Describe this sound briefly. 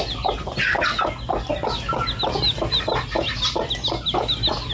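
Dong Tao chickens clucking in a quick, steady run.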